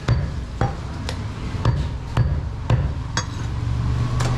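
Chopping strokes on a wooden butcher's block, about seven sharp knocks at a steady pace of roughly two a second, a couple of them lighter.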